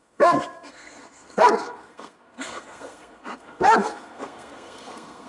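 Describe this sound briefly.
German Shepherd dog barking on command.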